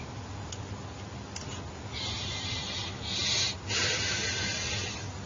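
A person's breathing close to the microphone: two soft, hissing breaths starting a little over one and a half seconds in, one after the other, over a faint low room hum.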